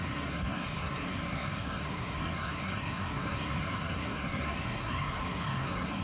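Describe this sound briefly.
Mack MRU front loader garbage truck's diesel engine running.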